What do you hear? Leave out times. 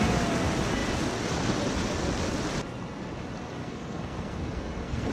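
Rushing water of river rapids close around a kayak.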